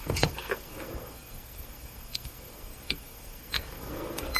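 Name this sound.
multimeter beeper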